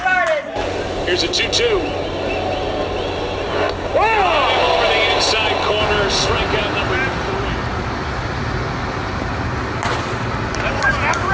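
Spectators' voices at a baseball game, with a louder call about three and a half seconds in, and one sharp knock about nine and a half seconds in.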